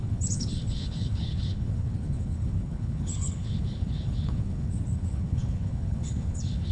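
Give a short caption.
Small songbird calling over and over.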